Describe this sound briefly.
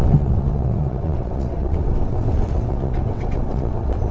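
Interior sound of a city bus under way: the diesel engine and road noise running steadily.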